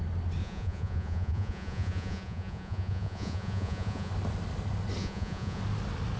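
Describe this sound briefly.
Diesel locomotive engine running as it slowly pulls a passenger train forward.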